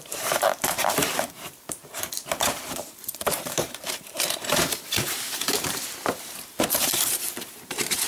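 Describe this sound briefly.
Cardboard toy box being opened by hand: flaps pulled open and torn, with rustling, scraping and crinkling of the cardboard packaging in irregular bursts.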